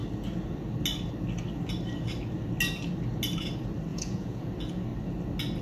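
Metal fork clinking and scraping against a ceramic plate while picking at baked catfish, about ten light, irregular clicks over a steady low hum.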